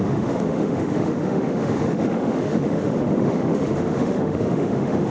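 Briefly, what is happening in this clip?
Loud, even rushing noise of a moving train.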